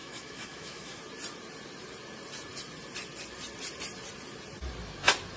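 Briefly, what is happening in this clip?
Long knife cutting through the skin and flesh of a whole tuna: faint scattered clicks and scrapes over a steady background hiss.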